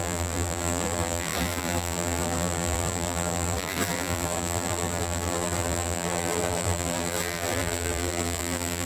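Bunyip PA13 hydraulic ram pump cycling: three sharp knocks about two and a half seconds apart, the last one weaker, over steady rushing creek water. The pump is in self-regulating mode because its supply pipe isn't running full.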